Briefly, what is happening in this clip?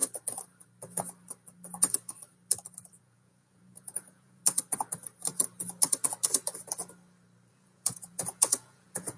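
Typing on a computer keyboard.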